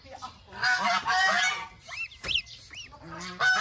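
Loud harsh honking calls from an adult waterfowl, one about a second in and another near the end. Between them come a few short, high, rising-and-falling duckling peeps.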